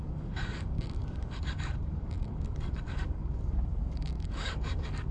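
Baitcasting fishing reel giving short runs of rapid clicking, several times, over a steady rumble of wind on the microphone.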